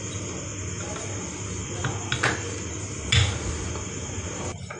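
Rolling pin working roti dough on a wooden board over a steady background hiss, with two sharp knocks about a second apart midway, the second the louder.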